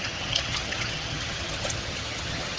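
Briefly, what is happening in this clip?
Steady rain falling: a continuous hiss with scattered faint ticks of drops.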